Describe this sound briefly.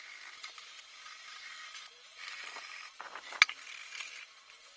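Hands scrubbing and handling a copper box: scraping and rubbing on the thin metal, with irregular clicks and knocks.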